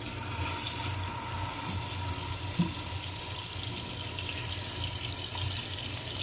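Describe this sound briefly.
Marinated prawns frying in hot oil in a pan.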